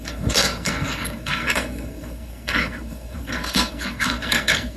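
Kittens pawing and biting at a plastic coil-spring toy on a wooden floor: irregular light clicks and scrapes, about ten in all.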